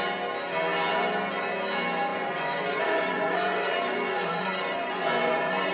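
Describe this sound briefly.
Several large bronze church bells (Pfundner, Vienna, 1960) swinging and ringing together in a full peal, heard close up from inside the bell chamber.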